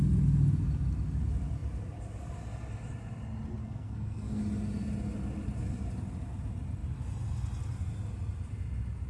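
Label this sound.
motorcycle traffic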